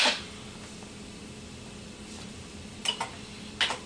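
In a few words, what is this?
computer keyboard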